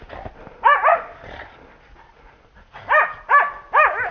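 Hunting dog barking at game, typical of a dog baying a wild boar for the hunter: a quick pair of barks about a second in, then a run of four barks from about three seconds in.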